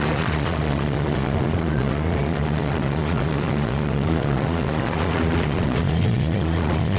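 A boat's engine running with a steady low drone, under wind buffeting the microphone and the wash of water. The drone grows a little louder about five and a half seconds in.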